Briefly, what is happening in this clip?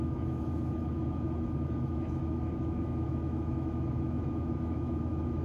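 Steady in-flight cabin drone of a Boeing 737-800 heard from a window seat over the wing: a deep rumble of its CFM56-7B turbofan and the airflow, with a thin steady whine running through it.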